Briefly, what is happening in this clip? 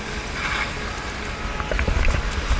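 Wind buffeting the microphone.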